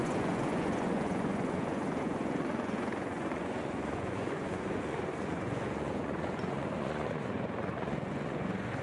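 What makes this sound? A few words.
helicopter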